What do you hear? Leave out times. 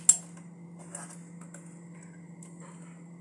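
A utensil knocking and clinking against a large aluminium pan as rice noodles and vegetables are tossed and mixed.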